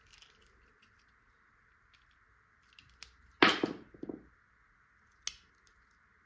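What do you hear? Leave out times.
Scattered clicks, knocks and rustles of DT Swiss hub parts handled in gloved hands: the freehub body is slid off the hub axle and two freehub bodies are held side by side.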